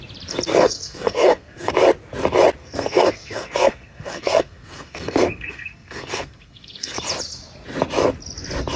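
Small kitchen knife slicing and dicing a tomato on a wooden cutting board: short, faint cuts about twice a second as the blade goes through the flesh and taps the board. Birds chirp in the background.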